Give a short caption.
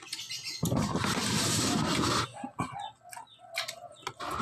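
Close-up chewing and crunching of crispy fried pork belly crackling (lechon kawali). It comes in three loud stretches, with small mouth clicks and smacks between them.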